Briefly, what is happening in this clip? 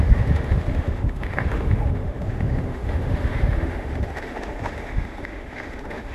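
Trek Marlin 6 hardtail mountain bike riding fast down a loose gravel trail: tyres rolling and crunching over the stones, with an uneven rumble that swells and fades throughout.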